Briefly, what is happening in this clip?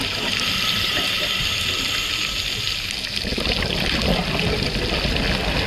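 A scuba diver breathing through a regulator, heard underwater.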